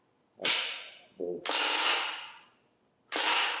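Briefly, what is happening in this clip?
Graco handheld airless paint sprayer's pump running in trigger bursts.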